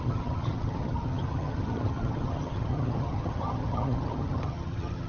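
Steady low rumble of outdoor background noise, with faint distant voices about three and a half seconds in.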